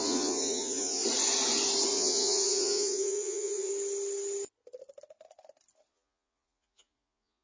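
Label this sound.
vacuum cleaner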